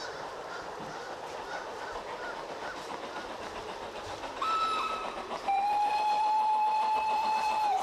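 G scale model train running on its track with a steady rattling noise, and its sound system sounding a short toot about four and a half seconds in, then a louder, longer blast of a couple of seconds a moment later.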